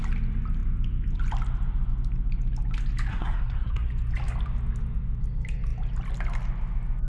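Liquid pouring in a thin stream from a plastic jug and splattering onto the ground, swelling in irregular surges about every second or so, over a low steady drone.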